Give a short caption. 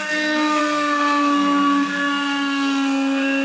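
Table-mounted router running with a steady high whine while cutting chamfers along hardwood slats. Its pitch sags and recovers several times as the wood is pushed past the spinning bit.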